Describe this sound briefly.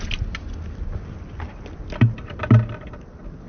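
Footsteps in snow and the clunks of plastic buckets and lids, with maple sap poured from a tree-tap collection bucket into a plastic pail.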